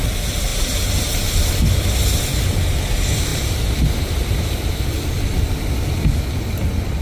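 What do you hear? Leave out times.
Steady low rumble inside a pickup truck's cab as it drives slowly on a wet, iced-over road.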